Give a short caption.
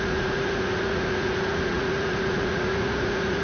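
Powered parachute engine and propeller running steadily in cruise flight: a very loud, unbroken drone that holds a constant pitch.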